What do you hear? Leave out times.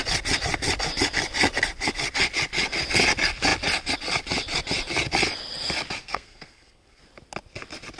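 Steel knife blade scraping the inner bark off a desert barberry stick, held at a right angle and worked in rapid back-and-forth strokes that shave the bark into powder.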